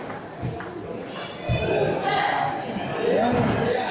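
Table tennis ball being hit, a few sharp irregular pings off the bats and table as a rally gets under way, with voices in the echoing hall.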